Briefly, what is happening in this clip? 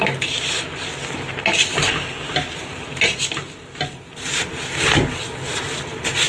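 Wooden spatula stirring raw apple chunks and dry granulated sugar in a stainless steel pot.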